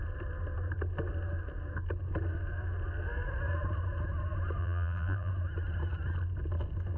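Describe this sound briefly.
Mountain bike riding a dirt forest trail: a steady low rumble of tyres and wind on the microphone, with scattered knocks and rattles over bumps and a faint whine that rises and falls.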